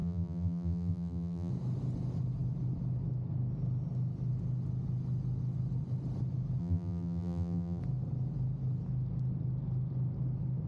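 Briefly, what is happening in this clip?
Harley-Davidson V-twin motorcycle engine running at a steady cruising speed, a constant low drone with a fast pulsing beat.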